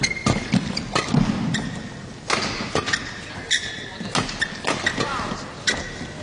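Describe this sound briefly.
Badminton rally.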